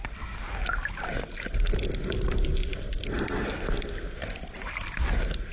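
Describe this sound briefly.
Water gurgling and sloshing around a camera moving underwater and at the surface, with many irregular clicks and knocks.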